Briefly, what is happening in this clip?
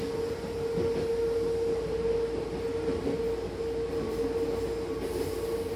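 A Hankyu commuter train running, heard from inside the passenger car: a steady rumble of wheels on rail, with a few sharp clacks over rail joints.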